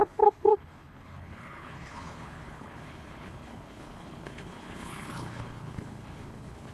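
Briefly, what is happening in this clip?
Steady street traffic noise.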